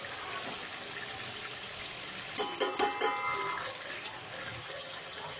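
Chicken and sliced onions sizzling in hot ghee in an aluminium pot, a steady hiss. About two and a half seconds in, a few quick metallic clinks of a spoon on the pot as ginger-garlic paste is put in.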